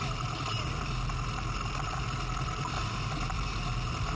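Force 120 outboard motor running steadily, a constant low hum under an even wash of noise.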